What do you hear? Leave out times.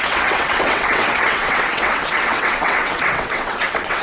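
Audience applause: many hands clapping together.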